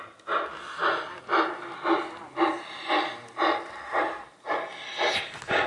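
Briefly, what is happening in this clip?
Sound-equipped large-scale model steam locomotive.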